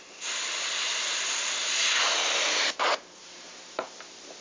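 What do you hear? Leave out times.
Airbrush spraying paint in long, steady hisses.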